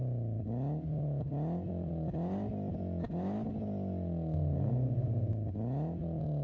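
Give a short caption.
2001 Toyota RAV4 engine with an aftermarket full exhaust system and K&N intake, free-revved again and again.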